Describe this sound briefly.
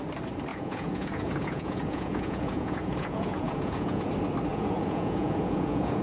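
Cabin noise inside a Boeing 737 on its landing run: steady engine and air noise.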